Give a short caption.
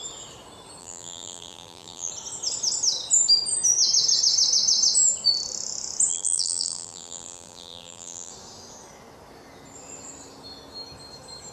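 Wild birds singing.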